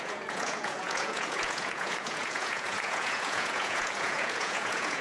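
Audience applauding: dense, steady clapping from a crowd in a hall.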